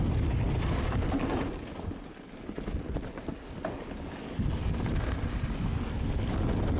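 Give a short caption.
Wind buffeting the camera microphone on a mountain bike riding fast down a dirt singletrack, mixed with the noise of the tyres on the dirt.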